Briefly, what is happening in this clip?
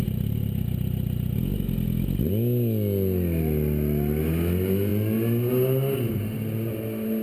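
Yamaha YZF-R1 inline-four sportbike engine running.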